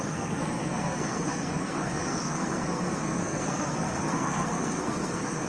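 Steady outdoor background noise, like distant traffic, with a faint high trill that comes and goes in stretches of about a second.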